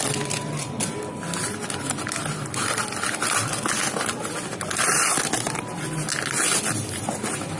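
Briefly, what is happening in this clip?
A black plastic courier mailer being torn open and crumpled by hand.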